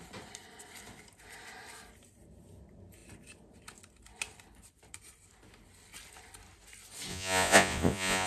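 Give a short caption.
A gas burner being worked back into its slot in a steam boiler's burner compartment, metal on metal.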